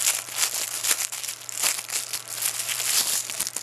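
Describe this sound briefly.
Aluminium foil wrapping and the plastic bags of diamond painting drills inside it being handled and unwrapped.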